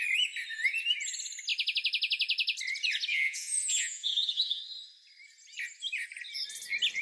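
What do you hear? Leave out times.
Small songbirds chirping and twittering almost without pause, many short calls and quick trills overlapping.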